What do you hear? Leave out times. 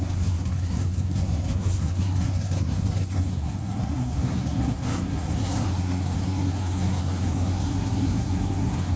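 Dirt-track modified race car's engine idling loudly and steadily.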